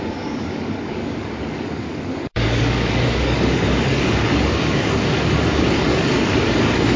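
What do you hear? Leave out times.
Steady rumble and hum of a passenger train running in a railway station.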